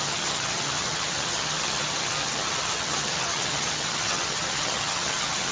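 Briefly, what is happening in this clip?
Gentle waterfall on a small river, water pouring over the drop in a steady, even rush.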